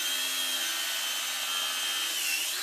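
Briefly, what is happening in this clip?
Angle grinder cutting through a bundle of steel cables.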